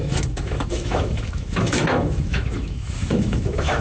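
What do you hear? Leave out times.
Irregular knocks and clatter against an aluminium boat as a fishing rod and line are handled, over a steady low rumble.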